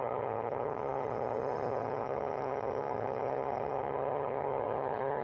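Metal-turning lathe running steadily, its chuck spinning a brass bar blank. It makes a constant mechanical hum with a couple of steady whining tones from the motor and gear train.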